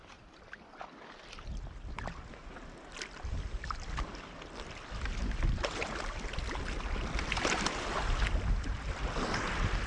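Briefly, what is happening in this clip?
Sea kayak moving through calm water: paddle splashes and drips and water rushing along the hull, with wind buffeting the microphone.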